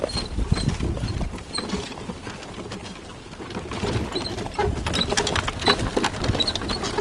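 Horse-drawn cart rolling on a dirt road: the horse's hooves clopping and the cart rattling, with short high chirps over it. It gets louder and busier about halfway through.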